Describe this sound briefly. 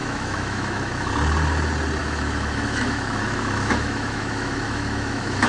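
Backhoe loader's diesel engine running as it works, its revs rising and falling.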